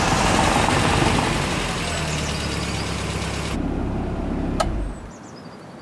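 Range Rover SUV driving along a street: a steady rush of engine and tyre noise. It drops away about four and a half seconds in, with a single click just before, leaving only a quiet hush.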